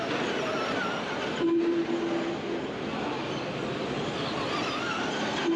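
Electric off-road RC cars racing on a dirt track: motor whines rising and falling over a steady gritty running noise. A low steady tone sounds for about a second, twice.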